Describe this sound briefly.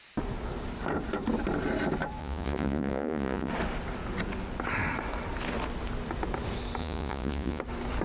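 Wind rumbling on the microphone over a steady hum of honeybees around an opened hive, with scattered knocks and clunks of wooden hive parts being handled.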